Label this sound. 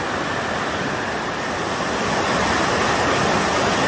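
river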